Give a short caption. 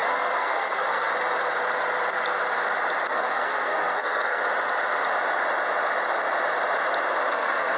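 Kubota GL530 tractor's diesel engine running steadily while driving a Kobashi FM156T flail mower through the field, engine and mower together making a dense, even noise.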